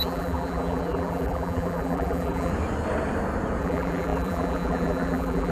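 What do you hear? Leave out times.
JJRC X1 quadcopter's motors whining at a distance, the pitch wavering up and down as it flies, over steady outdoor background noise.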